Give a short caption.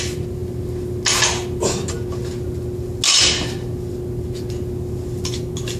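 A weightlifter bent over a loaded barbell takes a run of short, sharp breaths at irregular intervals.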